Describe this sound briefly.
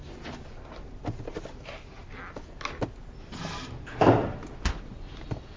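Handling sounds of a refrigerator and a boxed cake: a few soft knocks and clicks as the box is taken out, set down and opened.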